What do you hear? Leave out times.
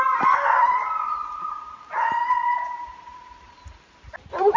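Pack of scent hounds baying on a boar's trail.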